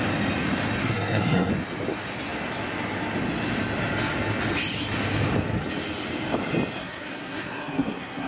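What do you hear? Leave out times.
Double-stack intermodal freight train's container well cars rolling past close by: a steady rumble and rattle of steel wheels on rail, with scattered knocks over the rail joints.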